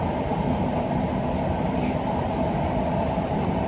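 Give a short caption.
Kita-Osaka Kyuko 9000 series electric train running through a tunnel, heard from inside the driver's cab: a steady, even rumble of wheels on rail with a faint steady hum in it.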